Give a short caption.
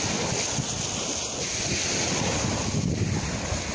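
Small Black Sea waves breaking and washing up over a shell-grit beach, the surf swelling and easing as each wave comes in. Wind buffets the microphone throughout.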